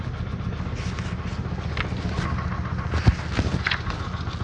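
High-frequency chest wall oscillation vest for cystic fibrosis airway clearance running: its air-pulse generator drives a steady, low, rapid rumble through the hoses. A couple of sharp knocks come about three seconds in and near the end.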